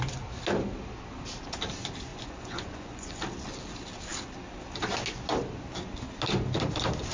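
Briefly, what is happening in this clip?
Hands working blue painter's tape, a paper template and a thin light fixture on a sheet-metal blast cabinet lid.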